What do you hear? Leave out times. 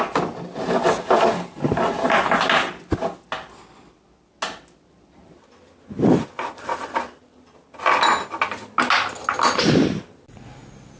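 Old metal tools being handled on a workbench: the vintage power drill picked up and turned over, with irregular clattering, knocks and rubbing in two spells.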